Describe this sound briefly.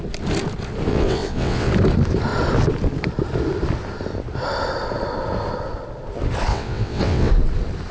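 Handling noise in a plastic fishing kayak: scattered knocks, bumps and rustles as a caught largemouth bass and a phone are handled on the deck, over light wind on the microphone.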